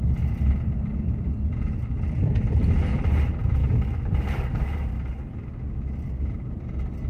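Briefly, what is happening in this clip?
Engine and road noise heard inside a moving car.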